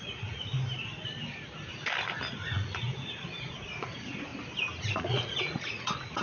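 Hands rubbing lemon juice into a whole raw chicken in a steel bowl, with a few sharp clicks of handling against the bowl, the loudest about two seconds in. Birds chirp in the background over a steady high hiss.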